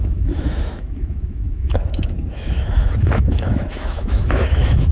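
Low steady rumble of wind on the microphone, with faint breathing and a few small clicks from handling a spinning rod and reel.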